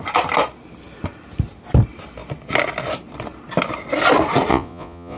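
Cardboard box and its insert being handled: scattered rubs, scrapes and light knocks, with a low thump about one and a half seconds in and a longer rustle near the end.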